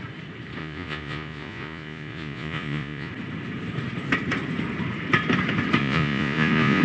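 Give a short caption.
GWR 0-4-2 tank engine 1450 propelling its auto coach under steam toward the listener. The train's rumble grows steadily louder throughout as it approaches, with scattered clicks from the wheels on the rails.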